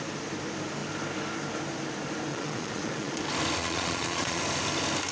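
Brother 814 industrial buttonhole sewing machine, its motor running steadily, then about three and a half seconds in it sews a buttonhole cycle. That stretch lasts about two seconds, louder and busier, and ends in a few sharp clicks as the machine stops. This is a test buttonhole after adjusting the top-and-bottom bartack setting.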